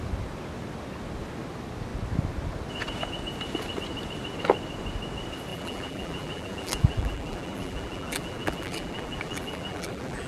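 A rapid, even trill from a calling animal, held on one high pitch for about seven seconds, starting about two and a half seconds in. Scattered light clicks and knocks sound over it.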